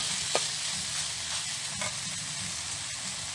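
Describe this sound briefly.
Chopped pork and oyster sauce sizzling in a steel wok while a metal spatula stirs them, scraping and clinking against the wok.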